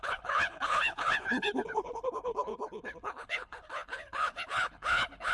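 Monkeys calling: a fast chatter of short, arching calls, several a second and overlapping at different pitches, loudest about a second in and again near the end.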